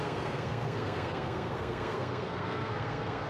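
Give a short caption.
A pack of dirt-track race cars racing, their V8 engines running hard in one continuous mix, with the pitch rising and falling as the cars come through the turns and past.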